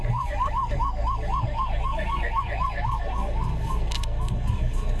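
Emergency vehicle siren on a fast yelp, wavering up and down about five times a second, then fading out a little past halfway. It is heard from inside a car over a steady low engine and road rumble.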